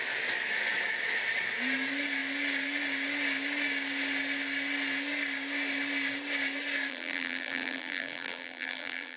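NutriBullet RX blender switching on abruptly and running at full speed, blending a nut-milk mix. A steady motor hum settles in about a second in and holds.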